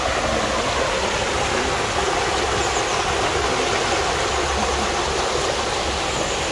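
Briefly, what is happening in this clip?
Small stream running over rocks: a steady rush of water.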